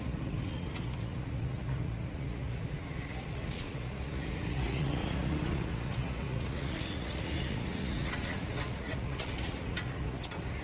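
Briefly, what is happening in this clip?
Steady motor hum over outdoor street noise.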